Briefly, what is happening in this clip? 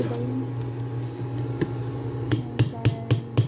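Metal spoon stirring in a pot of meat and hotdog sauce, clinking against the pot a few times.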